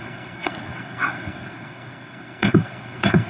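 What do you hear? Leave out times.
Computer mouse clicks, sharp and in quick pairs.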